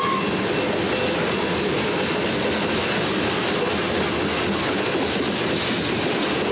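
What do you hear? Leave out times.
Loaded coal hopper cars of a freight train rolling past.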